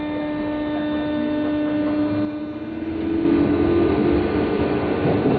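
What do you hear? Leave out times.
Osaka Loop Line electric commuter train running with a steady rumble.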